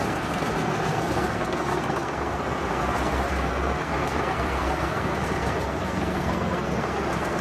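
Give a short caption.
Diesel engines of tracked mini excavators running steadily with a low hum.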